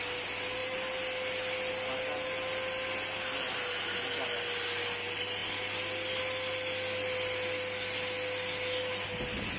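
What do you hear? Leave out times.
Fisch MB-20 wet/dry vacuum and carpet cleaner running steadily, a constant motor whine over rushing suction air.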